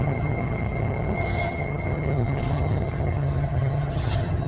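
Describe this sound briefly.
Norfolk Southern diesel locomotives running slowly past.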